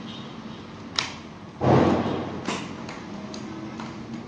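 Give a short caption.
Small metal hand tools and the plastic housing of a steam iron being handled during reassembly with a screwdriver: scattered clicks and light knocks.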